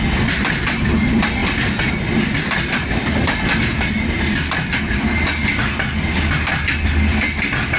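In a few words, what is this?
train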